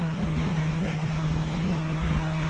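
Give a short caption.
Honda CB300F's single-cylinder engine running at a steady cruise, holding a nearly constant note, with wind rushing over the microphone.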